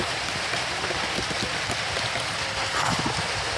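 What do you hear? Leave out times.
Close-miked hand-eating: fingers squishing and mixing rice and curry on a plate with small wet clicks.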